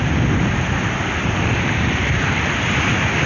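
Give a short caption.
Sea surf and wind buffeting the microphone, a steady rushing noise.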